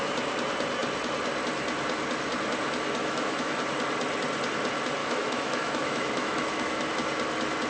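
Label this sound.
milling machine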